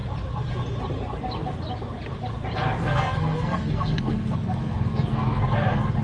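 Chickens clucking in the background: short, scattered calls over a low steady hum that grows louder about halfway through.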